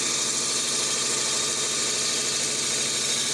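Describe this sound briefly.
Lapidary rock saw running steadily as its blade cuts through a thunderegg clamped in the saw's vise.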